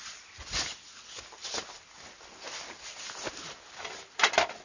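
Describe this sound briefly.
Rustling and scattered soft knocks from someone moving about inside a small nylon tent, shifting the bedding and a foam sleeping mat.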